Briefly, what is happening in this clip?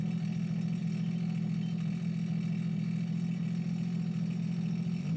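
Sea-Doo GTI 130 jet ski's three-cylinder four-stroke engine running out of the water on its trailer: a steady idle.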